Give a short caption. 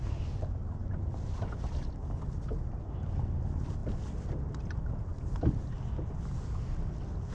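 Wind on the microphone and small waves slapping against the side of a fishing boat, a steady low rumble.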